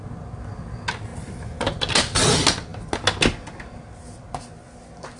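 Sliding-blade paper trimmer cutting cardstock: a few sharp clicks of the blade carriage, then a short rasping slide as the blade runs down its track about two seconds in, followed by a few more clicks.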